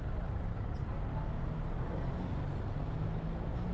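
Riding a motorbike through town traffic: a loud, steady engine drone and road rumble, with other scooters running close alongside.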